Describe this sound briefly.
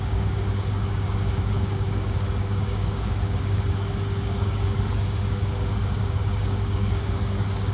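Steady low background hum with a constant faint tone above it, unchanging throughout, with no distinct events.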